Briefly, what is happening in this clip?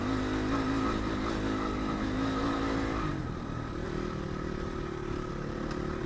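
Crossfire RM250 dirt bike's engine running under throttle on a loose dirt track.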